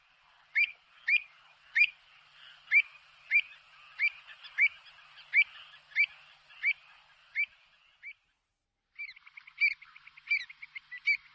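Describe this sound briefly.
Black-winged stilt calling.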